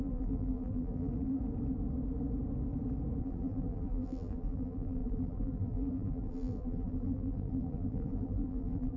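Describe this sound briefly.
A bicycle riding on asphalt, heard through the bike-mounted camera as a loud steady rumble of road and wind noise.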